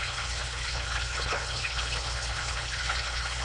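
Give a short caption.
Battered chicken pieces deep-frying in the hot oil of an electric deep fryer.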